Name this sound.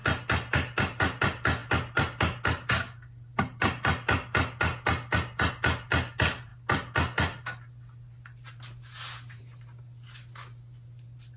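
hammer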